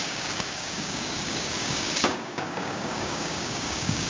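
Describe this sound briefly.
Pirotecnia del Mediterráneo ground fireworks burning: a steady hiss of spark fountains.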